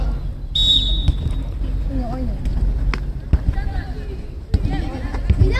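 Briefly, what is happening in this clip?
Outdoor youth football match: players and spectators calling out.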